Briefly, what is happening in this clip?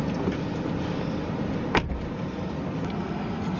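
Car idling, heard from inside the cabin as a steady low rumble, with a few sharp clicks and knocks as the driver gets in and settles into the seat.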